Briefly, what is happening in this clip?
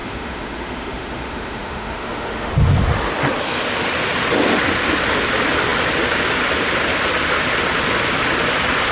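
A shallow stream running and splashing over stones, a steady rushing hiss of water.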